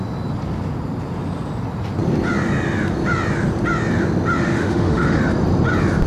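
A bird calling in the woods: a series of six short, harsh, falling calls about two-thirds of a second apart, starting about one and a half seconds in.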